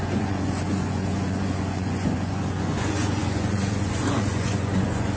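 Ship's engine running steadily with a low hum, with a few brief crackles of branches scraping along the side and railing as the vessel pushes through overhanging trees.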